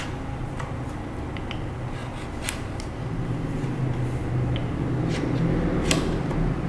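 Bench chisel paring thin shavings off a small wooden wedge to taper it: a few crisp, scattered cutting snicks, a second or more apart. A low steady hum grows louder in the second half.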